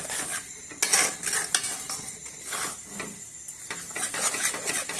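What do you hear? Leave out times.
Metal spatula scraping and knocking against a steel kadai as scrambled egg is stirred, in repeated, irregular strokes.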